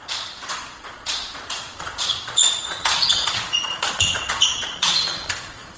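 Table tennis rally: the ball clicking sharply off paddles and the table, several hits a second in an uneven rhythm.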